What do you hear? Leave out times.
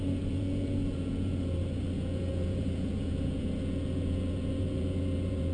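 Cat 324D long-reach excavator's C7 diesel engine and hydraulics running steadily under working load, heard from inside the cab, as the machine digs, swings and dumps mud.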